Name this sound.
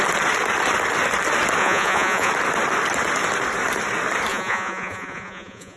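applause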